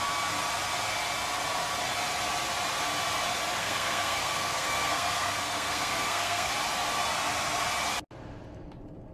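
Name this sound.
hair dryer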